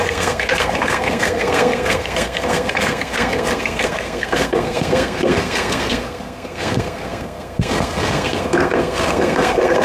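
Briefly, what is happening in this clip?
A hand-held 11-in-1 screwdriver turns screws down through a plastic bidet-seat mounting bracket into the toilet's rubber mounting bushings, making a run of rapid, irregular clicks and scrapes.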